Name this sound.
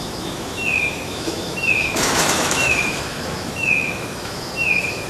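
bird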